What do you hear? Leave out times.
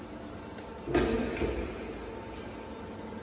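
Metal fence panel roll forming machine running with a steady hum, broken by three loud bangs with a short ringing after each.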